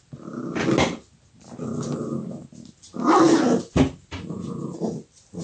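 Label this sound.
puppy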